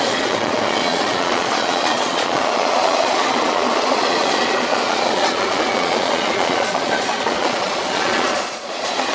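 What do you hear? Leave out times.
Double-stack container train's well cars rolling past close by: a loud, steady rumble and clatter of steel wheels on the rails.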